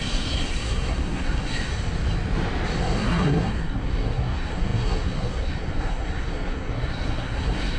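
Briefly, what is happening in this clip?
Steady rumble of a coal train's hopper cars rolling on the rails, heard from inside a car driving alongside, mixed with the car's own road and wind noise.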